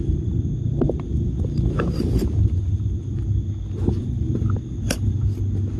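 Young macaques eating papaya and moving over rocks and dry leaves: scattered small clicks and knocks, the sharpest about five seconds in, over a steady low outdoor rumble and a faint high-pitched hum.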